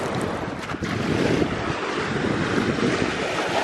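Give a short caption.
Someone walking on a pebble beach and wading through shallow lake water, the water sloshing and splashing around the legs at each step, with wind buffeting the microphone.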